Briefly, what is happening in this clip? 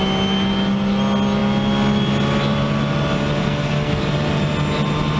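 Porsche 911 GT3's flat-six engine, heard from inside the cabin, running hard at speed.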